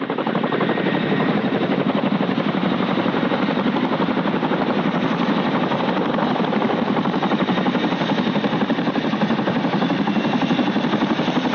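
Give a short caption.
Boeing CH-47F Chinook tandem-rotor helicopter flying low on approach to land, its two rotors making a fast, steady chop over a faint high turbine whine.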